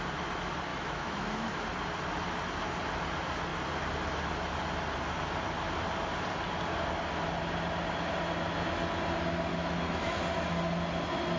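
Class 66 diesel-electric freight locomotive's two-stroke V12 engine running as it approaches and draws alongside, hauling flat wagons; its engine note grows louder from about halfway through, with brief sharp hisses near the end.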